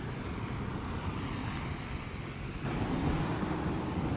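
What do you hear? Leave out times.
Sea waves washing over rocks, with wind buffeting the microphone.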